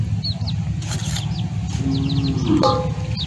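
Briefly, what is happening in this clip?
Small birds chirping over and over in short, high, falling notes.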